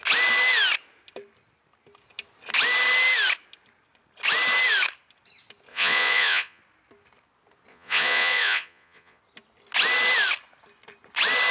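Cordless drill with a tiny pilot bit drilling short pilot holes, about 10 mm deep, into a glulam beam through a concealed beam hanger's nail holes. There are seven short bursts, each under a second, and the whine drops in pitch as the motor spins down after each one.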